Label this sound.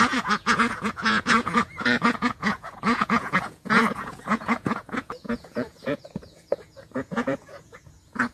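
duck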